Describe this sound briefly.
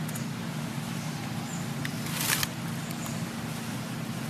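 Outdoor ambience with a steady low hum and brief rustling scuffs.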